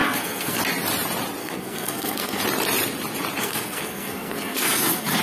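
A thin plastic package being handled and unwrapped, crinkling and rustling throughout with a louder burst of crackling a little after four and a half seconds in.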